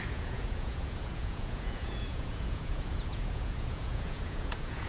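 Steady outdoor background noise on open water: a low rumble under an even high hiss, with one faint click near the end.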